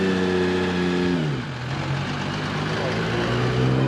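Singer DLS Porsche 911's air-cooled flat-six engine pulling away: it holds steady revs, the revs fall about one and a half seconds in, and it settles into a steady lower note as the car drives off.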